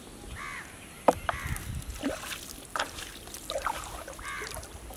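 Light water splashes and drips as a fishing net is handled in shallow floodwater, with several short clicks and splashes. A bird calls a few times in the background, short arched calls about half a second in and again near the end.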